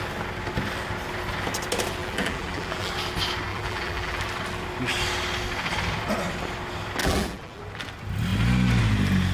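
Taxi door and body knocks as a heavy man gets out of a car, with a loud car-door slam about seven seconds in, followed by a brief low rumble; speech starts near the end.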